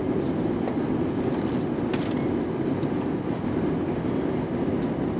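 Steady cabin noise inside an Airbus A320 during its descent: engine and airflow noise heard as a continuous low rumble.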